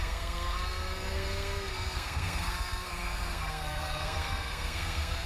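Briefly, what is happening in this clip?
A 125 cc two-stroke kart engine at full throttle, its pitch climbing steadily as the kart accelerates.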